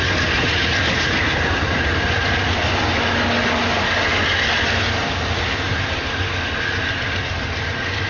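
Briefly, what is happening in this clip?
Diesel-hauled passenger train passing, with a GE Genesis locomotive: a steady low engine drone over wheels clicking on the rails and a thin wheel squeal.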